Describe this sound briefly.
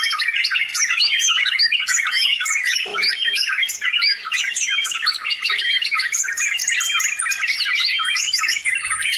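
Yellow-vented bulbuls calling noisily: a dense, unbroken stream of rapid chirps and chatter with no pause.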